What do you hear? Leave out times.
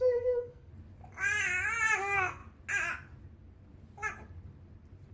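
A baby babbling in high, wavering coos.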